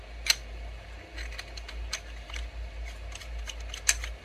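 Light metallic clicks and ticks as the parts of an 89sabers Mace Windu V2 lightsaber hilt are handled and twisted together, with two sharper clicks, about half a second in and near the end.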